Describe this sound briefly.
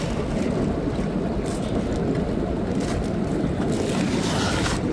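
Ocean surf washing steadily, with a couple of louder rushes of wind or water and a few sharp clicks.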